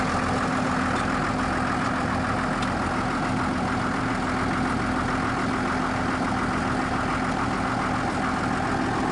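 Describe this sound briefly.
Case 930 tractor's 6.6-litre six-cylinder diesel engine idling steadily, with a few brief low thumps a little past the two-thirds mark.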